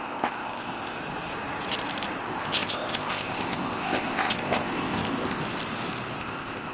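Small metal pieces jingling in a few short clusters of light clicks, mostly between about two and five seconds in, over a steady faint hiss.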